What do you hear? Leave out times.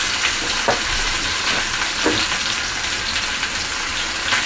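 Raw banana pieces sizzling in hot oil in a black kadhai. A slotted metal spoon scrapes and knocks against the pan a few times as they are stirred.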